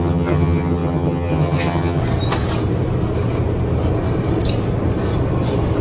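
Grocery store ambience: a steady low hum with scattered light clicks and knocks.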